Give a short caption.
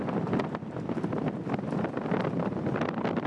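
Wind buffeting the microphone of a moving car, over the tyres rolling on a dirt and gravel road, with many small sharp crackles.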